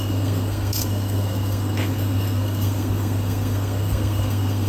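Steady low hum of commercial kitchen equipment, unchanging throughout. Two faint light clicks, about a half and one and a half seconds in, come from metal serving tongs placing diced avocado.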